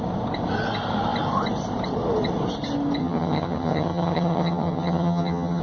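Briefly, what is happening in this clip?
Semi truck's engine running, heard from inside the cab as the truck rolls slowly across a parking lot, with scattered clicks and rattles.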